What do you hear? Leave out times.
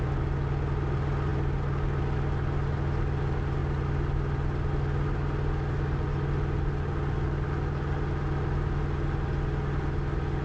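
Harley-Davidson Road Glide ST's Milwaukee-Eight 117 V-twin running at a steady pitch, with no revving.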